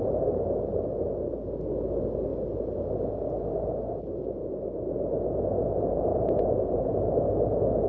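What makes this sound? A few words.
wind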